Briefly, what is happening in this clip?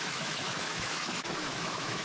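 Steady rushing of a mountain stream.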